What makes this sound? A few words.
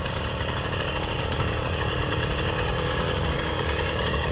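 moped engine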